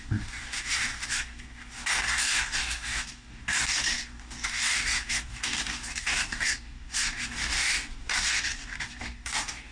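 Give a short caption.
Paper muffin liners rustling and crinkling as they are pulled apart and pressed into a metal muffin tin, in a string of short crackly bursts.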